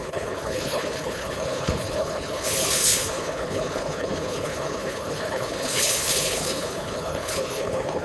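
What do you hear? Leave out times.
A steady running air noise.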